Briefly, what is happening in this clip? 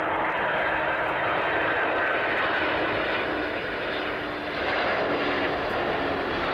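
Airbus A300-600 cargo jet's two turbofan engines on final approach, passing low overhead.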